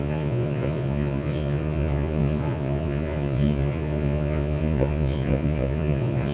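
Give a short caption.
Large barn wall fan running with a steady low hum.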